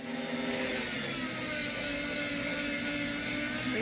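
Electric meat slicer's motor running with a steady hum, starting abruptly.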